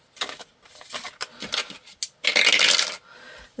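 Two ten-sided dice being rolled, rattling down a dice tower and clattering into its tray in one brief burst a little past halfway, after a few faint clicks as they are picked up.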